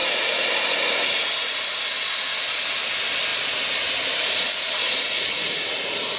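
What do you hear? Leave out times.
Compressed-air blow gun hissing as it blows water off a wet-sanded paint panel to dry it. A short blast comes first.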